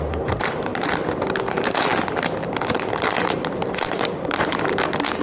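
Clear plastic packaging bag crinkling in irregular crackles as the squishy toy inside is gripped and turned in the hands.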